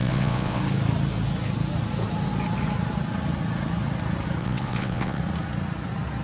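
Outdoor background noise: a steady low rumble with faint, indistinct voices, and a couple of small clicks about five seconds in.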